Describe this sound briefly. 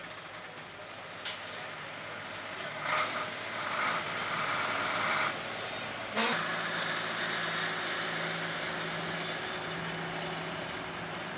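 Heavy diesel truck engine running steadily, with a few sharp knocks.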